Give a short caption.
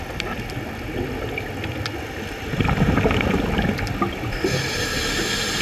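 Scuba regulator breathing underwater, heard through a camera housing: a short hissing inhale.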